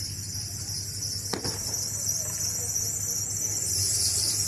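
Loud, steady high-pitched insect trilling, typical of crickets or katydids on a summer night. It cuts off near the end. One distant firework bang comes about one and a half seconds in.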